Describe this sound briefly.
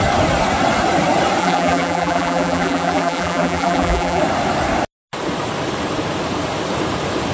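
Flowing river water making a steady rushing hiss.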